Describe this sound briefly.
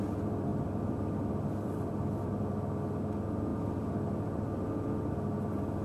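A vehicle idling: a steady mechanical hum with several constant tones.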